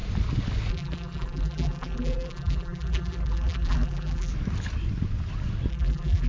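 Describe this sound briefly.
Wind buffeting the camera microphone, a steady low rumble.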